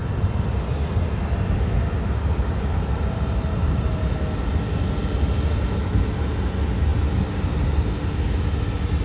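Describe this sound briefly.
Airbus A300 freighter's two turbofan engines at taxi power: a steady low rumble with a faint high whine.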